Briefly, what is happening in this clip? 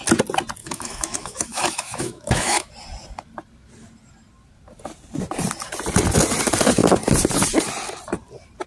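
Cardboard box handled and turned over by hand: rubbing, scraping and knocks of the cardboard.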